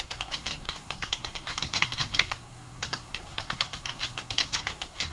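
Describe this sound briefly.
Typing on a computer keyboard: quick runs of key clicks broken by short pauses, over a steady low hum.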